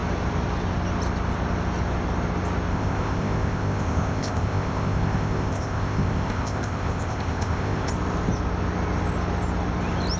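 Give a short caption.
Amtrak Downeaster diesel passenger train idling at a standstill: a steady, unchanging engine drone with a constant low hum.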